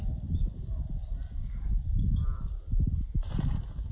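Wind rumbling on the microphone, with a short rush of wingbeats about three and a half seconds in as a black-capped chickadee takes off from the hand.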